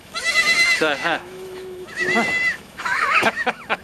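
Young lambs and goat kids bleating: several high, quavering calls one after another.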